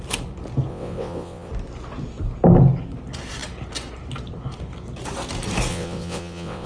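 Close-up eating noises: burritos handled in their foil and paper wrappers, with crinkling and small clicks. One short thump about two and a half seconds in is the loudest sound.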